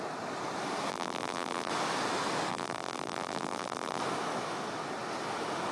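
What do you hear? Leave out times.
Ocean surf breaking on a reef.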